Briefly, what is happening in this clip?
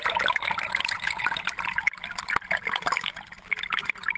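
Flowing river water picked up by a camera held underwater: a muffled rushing and gurgling, with many small clicks and knocks as the fishing magnet and camera drag over the stony riverbed.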